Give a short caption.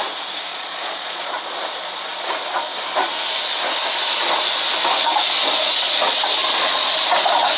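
D51 steam locomotive passing close at low speed.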